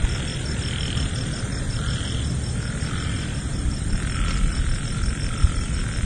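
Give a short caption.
Night chorus outdoors: a steady, high, pulsing insect trill.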